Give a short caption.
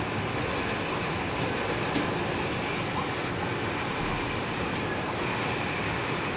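Model freight train rolling past on layout track behind two diesel locomotives: a steady running noise of wheels on rail.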